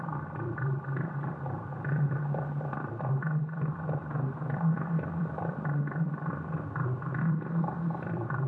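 A loud, steady low drone with a rough, restless texture above it, unbroken throughout.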